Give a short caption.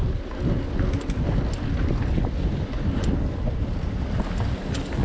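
Wind buffeting the microphone of a camera riding along on a mountain bike, a constant low rumble. Scattered clicks and rattles come from the bike over the trail.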